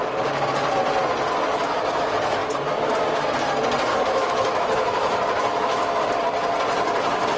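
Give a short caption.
Tractor engine running under tilling load with a rotary tiller, heard from inside the cab as a steady drone with a whine.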